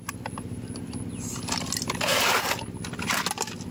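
Clicks and knocks from plastic toy RC cars being handled, with two short scraping rustles about two and three and a half seconds in. A steady low mechanical hum runs underneath.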